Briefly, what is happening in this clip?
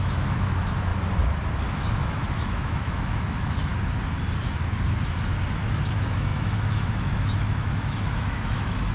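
Road traffic from a busy multi-lane road.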